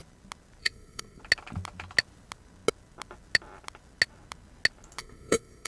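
Recording-software metronome click leaking from open-back headphones into the microphone: steady clicks, about three a second, every other one brighter.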